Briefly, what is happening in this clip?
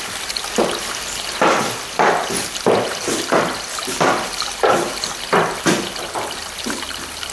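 Footsteps of hard-soled shoes on a hard floor, about ten steps at walking pace, each with a short echo, over a steady hiss.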